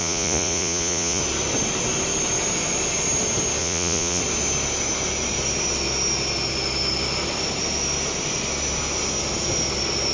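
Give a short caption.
Khlong Saen Saep canal passenger boat running at speed: loud, steady engine noise mixed with rushing water from the hull and spray, and a high whine that drifts slowly lower.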